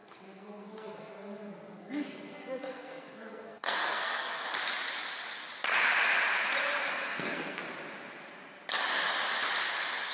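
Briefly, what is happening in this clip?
Rallies of paleta cuir (Basque pelota with a leather ball and wooden bats): sharp cracks of the ball off the paletas and the court walls, each ringing out in the big hall's echo.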